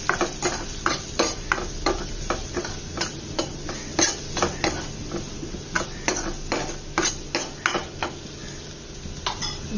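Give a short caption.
Metal spoon stirring and scraping onions and spices in a stainless-steel kadai, with quick repeated clinks against the pan over the sizzle of frying in oil.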